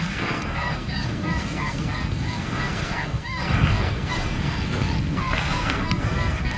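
A rapid series of short, arching honking calls, about three a second, over a low rumble.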